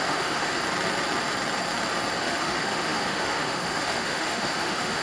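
Gas torch flame burning with a steady, even hiss, heating a copper cable lug so solder is drawn into the wire.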